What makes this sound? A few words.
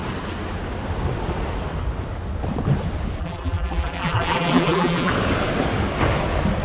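jet ski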